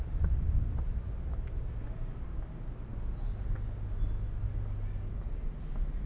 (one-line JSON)
{"title": "Cuenca, Cuenca, España - #SoundwalkingCuenca 2015-11-27 A soundwalk through the San Antón quarter, Cuenca, Spain", "date": "2015-11-27 12:54:00", "description": "A soundwalk through the San Antón quarter in the city of Cuenca, Spain.\nLuhd binaural microphones -> Sony PCM-D100", "latitude": "40.08", "longitude": "-2.14", "altitude": "937", "timezone": "Europe/Madrid"}